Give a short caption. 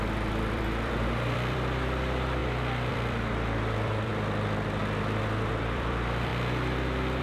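Mountfield self-propelled mower's Briggs & Stratton single-cylinder petrol engine running, its speed hunting up and down instead of holding steady.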